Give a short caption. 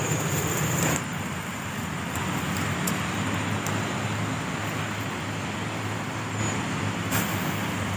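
Steady background hum of distant road traffic.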